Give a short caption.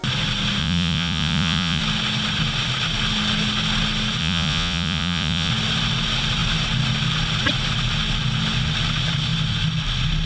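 Steady drone of a car's engine and road noise heard from inside the vehicle at speed.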